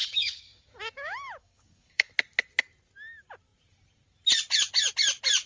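Indian ringneck parrot calling: a harsh squawk, a few whistled notes that rise and fall, a quick run of four sharp chips, then a burst of five rapid harsh screeches near the end.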